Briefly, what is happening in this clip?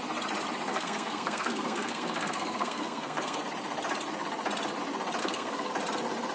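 Ford 3600 tractor's three-cylinder engine idling with a steady, rapid clatter.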